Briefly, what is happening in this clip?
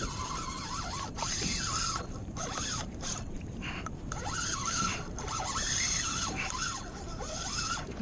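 Kayak pedal drive being pedalled, its mechanism squeaking and scraping irregularly, over a steady hiss of water rushing along the hull.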